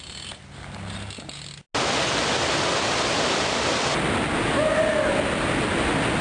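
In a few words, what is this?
water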